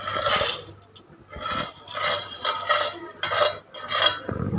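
A spoon clinking and scraping against bowls in a few short, irregular soft touches as sugar is spooned onto yogurt.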